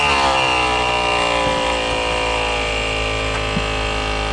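Electric cab-tilt pump motor of a Mitsubishi Fuso Super Great tractor head running under load to lower the tilted cab. Its whine drops in pitch over the first second or so as it takes the weight, then runs steadily.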